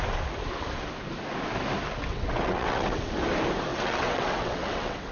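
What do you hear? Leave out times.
Wind buffeting the microphone of a camera carried by a downhill skier, with skis hissing over groomed snow in swells as they turn.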